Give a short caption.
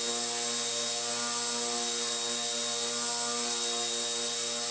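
Belt grinder running steadily, its motor humming under the constant hiss of the abrasive belt as a knife's maple handle is shaped against it.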